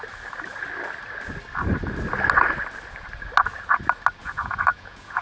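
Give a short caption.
River water sloshing and splashing close to the microphone around a wading angler.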